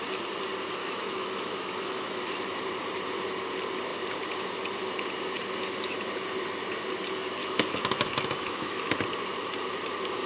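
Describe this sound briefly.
Whippet mother licking her newborn wet pup, soft wet licking over a steady background hum and hiss.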